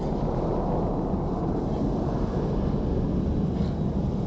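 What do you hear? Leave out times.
Diesel engine of a modernized 2TE10M mainline locomotive, refitted with a Belgian diesel-generator set, running steadily as the locomotive moves slowly forward. The sound is a loud, even, low-pitched noise with a few faint short sounds over it.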